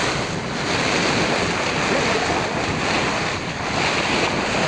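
Steady rushing of wind on the microphone and choppy waves around a ferry boat out on open water.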